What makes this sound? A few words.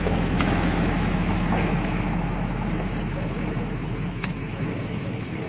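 cricket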